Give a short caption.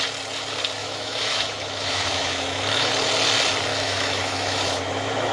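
SEVE forestry mulcher on a Euromach R145 walking excavator shredding brush and reeds.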